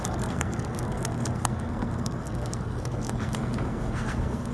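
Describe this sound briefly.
Rabbit chewing a lemongrass stalk.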